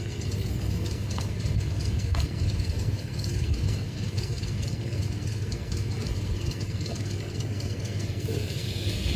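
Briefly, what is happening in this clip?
Steady low background rumble.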